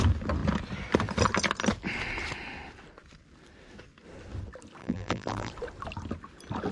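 A hooked northern pike thrashing and splashing at the side of a kayak, with repeated knocks and bumps against the plastic hull. The commotion eases for a moment in the middle, then picks up again.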